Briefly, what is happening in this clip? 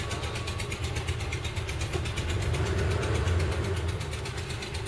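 Truck running on the road with a steady low engine and road rumble.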